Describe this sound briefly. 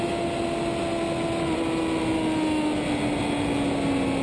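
Road-racing motorcycle's engine under way on track, heard from a camera mounted low on the bike, with wind rush.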